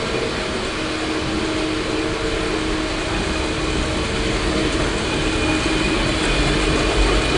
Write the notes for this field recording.
At a small local beer brewery. First: The general atmosphere with sounds of the machines and water pumps. you can find more informations about the location here: Thanks to Thomas the brew master for his kind support. Heinerscheid, Cornelyshaff, Brauerei, In einer kleinen regionalen Brauerei. Zunächst: die allgemeine Atmosphäre mit Geräuschen von den Maschinen und Wasserpumpen. Dank an den Braumeister Thomas für seine freundliche Unterstützung. Heinerscheid, Cornelyshaff, brasserie, Une petite brasserie locale. En premier : L’atmosphère générale avec des bruits de machines et des pompes à eau. Des informations supplémentaires sur ce lieu sont disponibles ici : Nos remerciements au maître brasseur Thomas pour son aimable soutien.